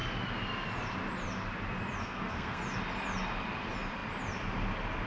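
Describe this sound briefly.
Outdoor town ambience: a steady low hum of distant road traffic, with wind buffeting the microphone in gusts.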